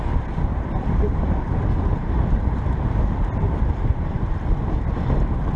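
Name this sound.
wind noise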